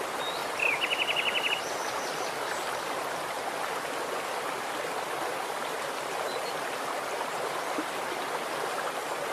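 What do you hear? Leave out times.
Shallow rocky stream running over stones, a steady rush of water. Birds chirp now and then.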